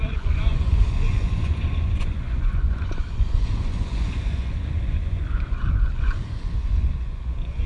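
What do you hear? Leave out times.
Wind buffeting the microphone in a heavy, uneven rumble, over small waves washing onto the shore.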